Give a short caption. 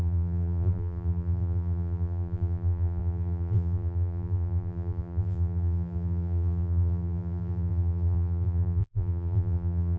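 Car cabin road and engine noise while driving on a highway.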